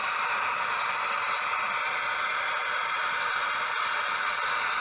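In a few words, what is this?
gas torch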